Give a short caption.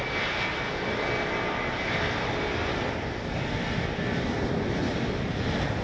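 A Boeing 767-300 freighter's two turbofan engines spool up to takeoff power.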